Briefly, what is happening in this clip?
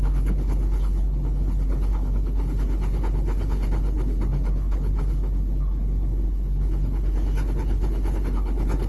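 Felt-tip marker scribbling back and forth on paper while colouring in, over a steady low hum.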